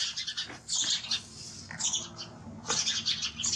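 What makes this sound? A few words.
animal call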